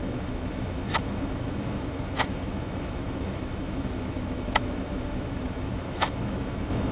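Computer mouse clicking: six sharp single clicks, one every one to two seconds, over a faint steady low hum. A steady pitched hum with overtones comes in near the end.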